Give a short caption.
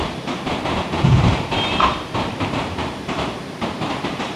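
Steady low background noise in the church, with a few soft knocks and a clink or two of the altar vessels as the chalice is purified after communion.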